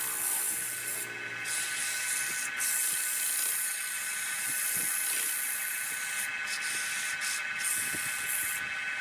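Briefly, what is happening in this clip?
Woodturning lathe spinning a wooden disc while sandpaper held in a gloved hand hisses against the wood over a steady motor whine; the hiss drops out briefly several times as the paper is lifted.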